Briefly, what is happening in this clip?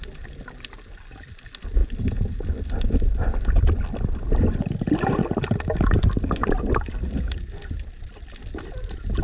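Muffled sloshing and gurgling water heard through an underwater camera, with irregular knocks and splashes from a swimmer kicking in fins at the surface.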